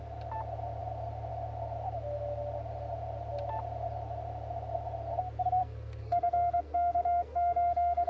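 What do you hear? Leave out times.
Morse code (CW) tones from an amateur HF transceiver.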